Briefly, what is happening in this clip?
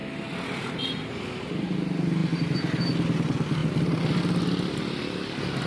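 Motorbike engines passing by on a road.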